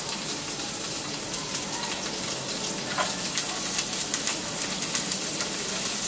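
Chopped garlic and shallots sizzling in a little cooking oil in a frying pan: a steady hiss with scattered crackles and pops.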